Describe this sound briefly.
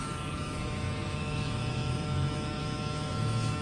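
Electric hair clippers running with a steady buzz while cutting a fade haircut.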